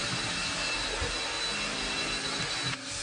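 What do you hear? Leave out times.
Carpet extractor's suction wand drawn across automotive carpet.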